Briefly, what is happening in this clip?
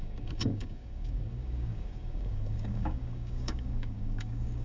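Inside the cabin of a Suzuki Jimny JB64 driving slowly on a rough gravel road: the 658 cc turbocharged three-cylinder engine's low drone.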